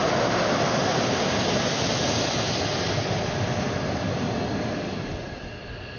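Mitsubishi F-2 fighter's F110 turbofan engine at taxi power: a loud, steady jet roar with a thin high whine. It grows fainter over the last couple of seconds as the jet taxis away.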